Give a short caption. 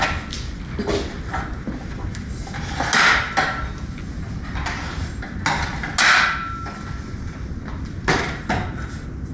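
A metal folding miter saw stand being taken down and unfolded, making a string of clanks and clicks as its legs and tubes knock together and lock into place.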